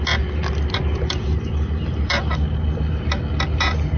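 Metal retaining ring clicking as it is squeezed together and worked into its groove around the outboard's water-pump base: about eight short, sharp clicks at irregular intervals, with a steady low rumble underneath.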